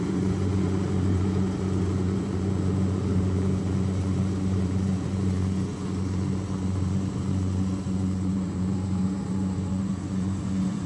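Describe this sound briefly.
Kubota DC-60 rice combine harvester's diesel engine running at a steady drone as the machine cuts through the rice.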